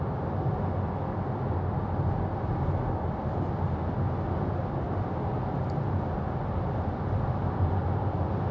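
Steady road and wind noise inside the cabin of a Tesla Model 3 Performance cruising at about 65 mph on 20-inch wheels. It is an electric car, so there is only tyre roar and wind rush with no engine note.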